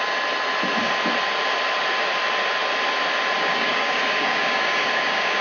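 Small cooling fan of a Bambu Lab A1 Mini 3D printer running steadily, an even hiss with a faint thin whine in it.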